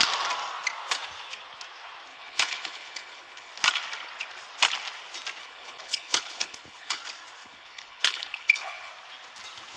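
Badminton rally: rackets striking the shuttlecock in sharp cracks roughly once a second, with a few short shoe squeaks on the court mat. Crowd noise fades out just after the start.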